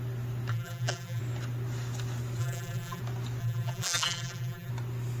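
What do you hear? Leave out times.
Plastic clicks and knocks from a Toyota Tacoma's dash radio bezel and its round air vent being handled and worked loose with a screwdriver.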